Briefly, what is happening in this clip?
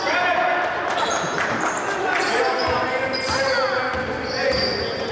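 Basketball game in a gym: a ball dribbling on the hardwood floor, sneakers squeaking, and spectators and players shouting, all echoing in the large hall.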